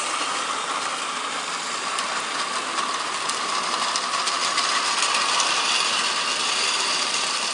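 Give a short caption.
Tri-ang model train running on its steel track, the motor whirring and the wheels rattling along the rails.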